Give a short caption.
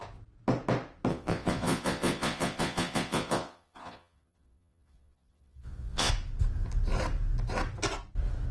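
Close hand-tool sounds on small wooden pieces: a utility knife blade scraping and scoring a wooden block, with scattered sharp clicks and rustling tape.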